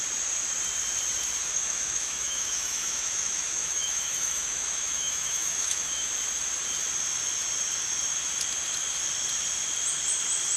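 Steady high-pitched chorus of forest insects, with a few faint clicks.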